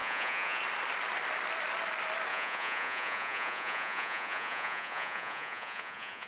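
Theatre audience applauding steadily, fading out over the last couple of seconds.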